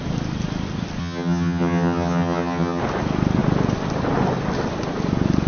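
Steady rain with scattered drop ticks, under a low thunderstorm rumble that swells and fades several times.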